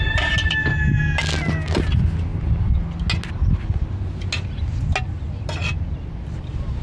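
A rooster crows once, a single long call of about two seconds that trails off slightly in pitch. After it come a few light clinks of a spoon against plates and a metal pot as food is served.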